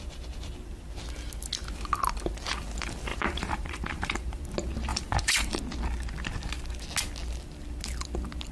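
Biting and chewing a Minion-shaped candy on a ring: scattered crisp crunches and wet mouth clicks. The loudest crunch comes about five and a half seconds in.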